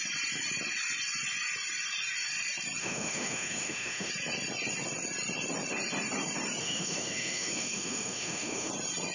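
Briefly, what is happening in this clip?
Glassworking gas torch flame hissing steadily as it heats a glass tube on a glass lathe.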